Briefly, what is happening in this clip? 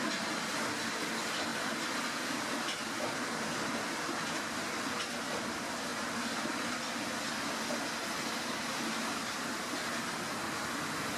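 Rubber-tyred MP 73 Paris Métro train running past at close range: a steady rushing noise of the wheels and running gear that holds at an even level throughout.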